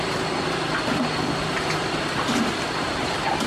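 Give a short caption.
Asian elephants feeding on bananas: irregular soft knocks and crunches as bunches are picked up from the floor and chewed, over a steady background hiss.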